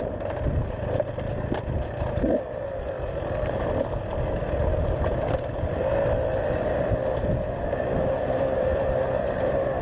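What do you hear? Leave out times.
Enduro dirt-bike engine running steadily under way, its pitch wavering a little, with brief clattering knocks.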